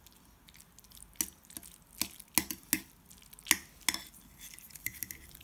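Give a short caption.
Metal fork clinking against a ceramic pasta bowl while twirling linguine.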